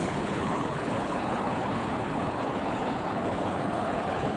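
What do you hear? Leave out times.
Hino city bus's engine running close by as it pulls away from the stop and gathers speed, over steady road traffic.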